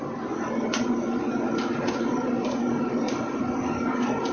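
Borewell drilling rig running steadily, a hum with a few fixed tones, while water is blown out of the bore. Sharp clicks break in irregularly, roughly once a second.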